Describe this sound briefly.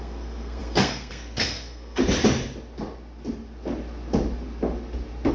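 High-heeled shoes stepping on a hardwood floor.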